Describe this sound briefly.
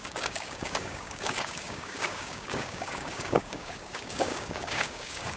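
Bow wave rushing and splashing along the hull of a 1986 Mudhen 17 sailboat under sail, with irregular sharp slaps of water.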